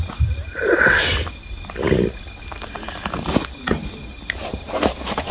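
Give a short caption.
Small dog playing with and chewing a knotted rope toy: irregular small clicks, rustles and mouthing noises.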